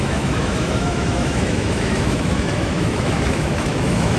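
Busy city street ambience: a steady low rumble of traffic.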